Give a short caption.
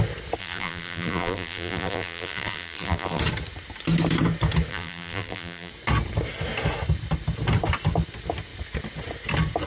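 Scattered small clicks and light metal knocks as a Hermes 3000 typewriter carriage and its mounting tabs are handled and pushed into place by hand.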